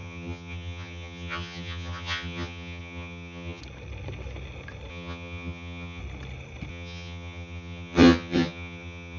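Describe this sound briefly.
Steady high-pitched drone of forest insects.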